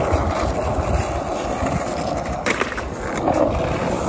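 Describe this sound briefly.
Skateboard wheels rolling on an asphalt street, a steady rumbling roll. A handful of sharp clacks of the board cut through it at scattered moments.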